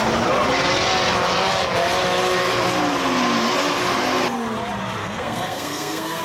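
Drift cars' engines revving hard, rising and falling in pitch, with tyres screeching as the cars slide sideways through a tandem drift. The tyre noise drops away about four and a half seconds in, leaving mostly the engines.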